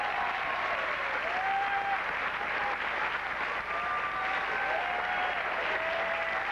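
Audience applauding and cheering: steady clapping with voices whooping over it.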